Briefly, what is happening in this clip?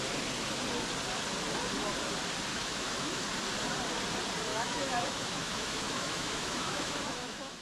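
Many dome-shaped water-bell fountains pouring into a shallow pool.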